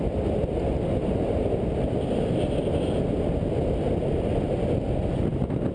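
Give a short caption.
Loud, steady wind rushing over the camera microphone at downhill speed, with road rumble underneath.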